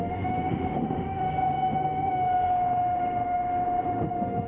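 Whistle of the 141R 840 steam locomotive blown in one long steady note, over the continuous rumble of the train's carriages running on the track.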